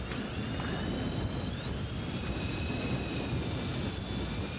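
Shimano ForceMaster electric fishing reel winding in line with a high motor whine that rises in pitch about two seconds in and then holds steady, over a steady low rumble of boat and wind.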